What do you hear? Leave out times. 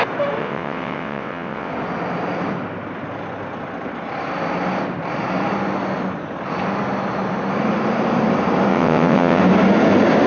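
Fire engine pulling away, its engine growing louder.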